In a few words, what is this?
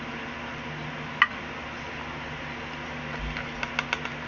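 scoop and bowl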